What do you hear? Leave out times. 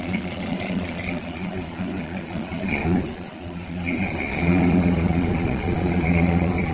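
Chevrolet 350 V8 in a 1969 C10 pickup running warm after a cold start.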